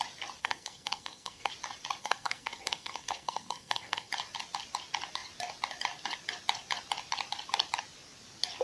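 Egg yolk, honey and oil being beaten in a small bowl: faint, quick, steady clicking of the utensil against the bowl, several strokes a second, stopping about a second before the end.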